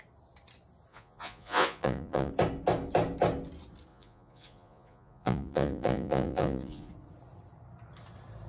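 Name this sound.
impact wrench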